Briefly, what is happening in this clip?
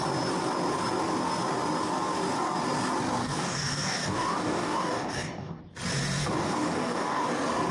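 Cordless drill spinning a hole saw through a wooden door, boring the holes for a lock's handle spindle and cylinder.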